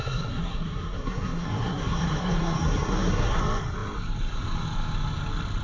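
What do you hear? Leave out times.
Yamaha WR250R dual-sport motorcycle's single-cylinder engine running under way.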